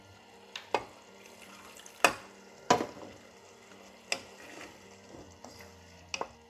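Wooden spatula stirring a thick mutton curry in a pan, with scattered knocks of the spatula against the pan; the loudest come about two and two and a half seconds in.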